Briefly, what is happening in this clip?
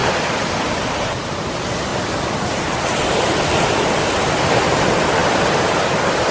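Shallow seawater washing on a sandy shore, with wind on the microphone: a steady noise that swells and eases gently.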